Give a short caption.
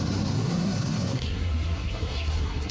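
Car driving: a steady low rumble of engine and road.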